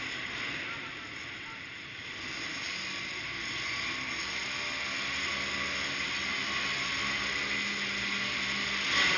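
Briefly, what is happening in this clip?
Several motocross bikes' engines running together in a reverberant indoor dirt-track hall.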